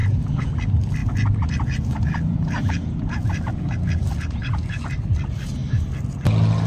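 Waterfowl at a pond giving many short quacking calls in quick succession. A steady low drone cuts in abruptly near the end.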